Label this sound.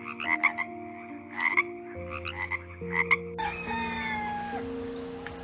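frog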